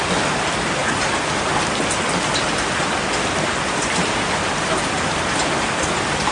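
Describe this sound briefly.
Steady rain falling on a surface, an even hiss with scattered drop sounds.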